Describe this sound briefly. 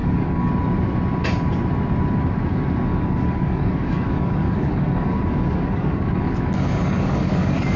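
Steady mechanical drone of a moored ferry's engines running, with a constant whine above a low hum.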